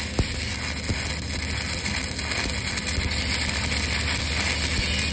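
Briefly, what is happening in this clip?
E6010 stick-welding arc from 5P rods crackling and popping steadily, with many small sharp pops, as a vertical weld is run on steel tank plate. A steady low engine drone runs underneath.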